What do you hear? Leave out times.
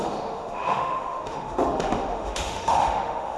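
Floorball play in a sports hall: a run of sharp clacks and taps from sticks and the plastic ball.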